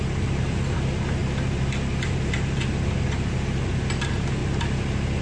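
Diesel engine of a Kubota KX-71 compact excavator idling steadily, with a few light metallic clicks of wrenches on the nut and bolt that secure the bucket pin.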